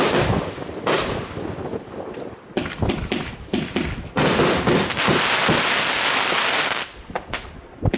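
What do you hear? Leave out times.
A Funke Czesc compound firework cake firing: a rapid series of launch shots and bursts, with long stretches of dense crackling from the gold crackle stars.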